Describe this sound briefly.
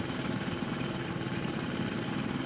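Small single-cylinder stationary engines running steadily.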